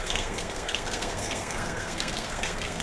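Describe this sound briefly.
Steady rain falling during a thunderstorm, with many sharp ticks of nearby drops hitting close surfaces.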